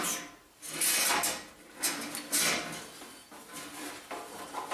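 The engine cover of an AS Motor Freerider 800 ride-on mower being worked loose and lifted off its frame: several short scrapes and knocks as the cover rubs and bumps against the chassis.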